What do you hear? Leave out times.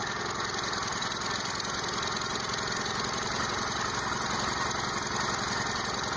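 A Ford New Holland LS35 tractor's Kohler Command 15 single-cylinder engine is started.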